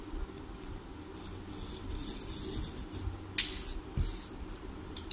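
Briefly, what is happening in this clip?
Snap-off utility knife cutting a slot into a glitter sticker sheet on a board.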